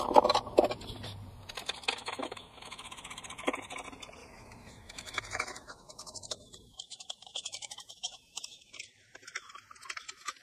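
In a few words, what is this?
torque wrench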